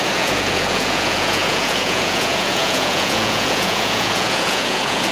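Fast mountain stream rushing over rocks in whitewater, a loud steady rush of water.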